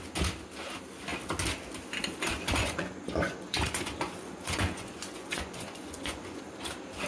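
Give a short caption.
Hands kneading wheat-flour dough in a wide metal plate (paraat).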